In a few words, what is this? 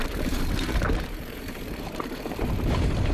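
wind noise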